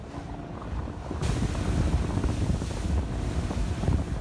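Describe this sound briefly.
Heavy wind buffeting the microphone, with rushing and splashing water from jet skis running at speed over choppy waves. A faint engine drone runs underneath.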